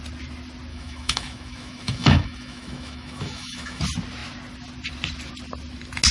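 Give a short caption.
A few sharp clicks and taps from craft tools and ribbon being handled on a work table, over a faint steady hum.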